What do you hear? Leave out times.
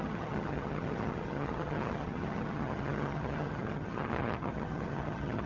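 Skywalker 1900 RC motor glider in flight, heard from its onboard camera: a steady rush of air with the electric motor and propeller humming underneath at an even pitch.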